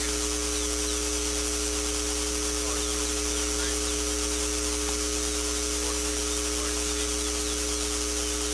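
Steady low electrical-sounding hum, with faint, short high bird chirps scattered through it.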